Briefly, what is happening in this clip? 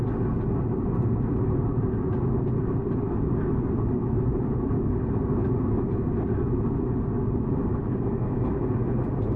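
Toei 6300 series subway train with Hitachi GTO-VVVF control running at a steady speed between stations: an even, loud rumble of the wheels and running gear.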